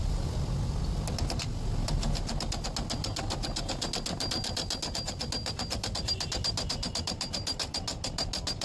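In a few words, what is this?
hammer tapping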